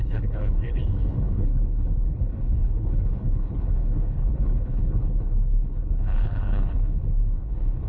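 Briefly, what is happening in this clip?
Steady cabin drone of a Suzuki Karimun Wagon R's 1.0-litre three-cylinder engine and its tyres at highway cruising speed, a deep, even rumble. Talking comes and goes over it.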